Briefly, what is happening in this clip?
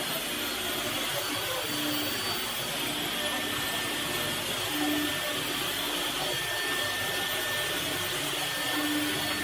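Hand-held electric drill running steadily, spinning a round brush wheel against a CNC-carved wooden panel to brush the carved surface.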